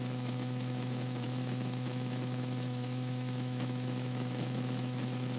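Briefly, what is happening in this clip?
Steady electrical mains hum with tape hiss on the blank stretch of an audio cassette recording.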